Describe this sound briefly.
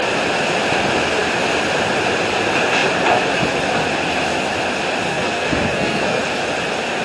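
Heavy rain pouring down in a steady, unbroken downpour from a sudden thunderstorm.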